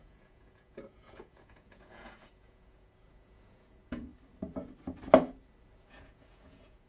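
Wooden knocks and clunks as turned stool legs are pushed into the seat's mortises and the stool is handled. A few light taps and rubs come first, then a quick cluster of knocks about three and a half to five seconds in, the last of them the loudest.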